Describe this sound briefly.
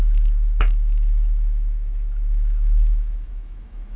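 Car driving at speed with its engine revving up, under a strong hiss of wind and road noise and heavy wind rumble on the microphone.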